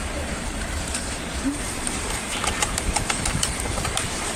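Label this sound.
switch clicks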